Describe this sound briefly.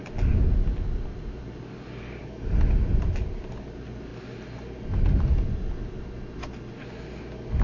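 Computer keyboard typing: scattered single key clicks.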